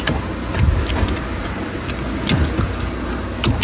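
A few faint clicks and small knocks from hands and locking pliers working at the ignition switch housing on the steering column, over a low steady hum.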